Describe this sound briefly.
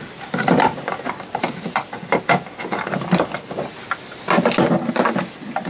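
Plastic clicks and rattles of a refrigerant charging scale's handheld display unit being handled while a 9-volt battery is fitted and the battery cover is put back on. The clicks come in bursts.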